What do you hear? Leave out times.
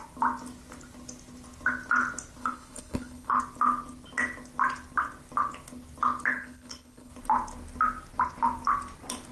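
Water dripping into a bathtub.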